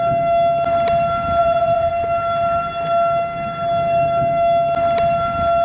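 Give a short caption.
Outdoor tornado warning siren sounding a steady held tone that swells and fades in loudness.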